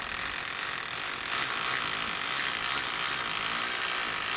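Corded electric drill running steadily as it bores a hole into a brick wall.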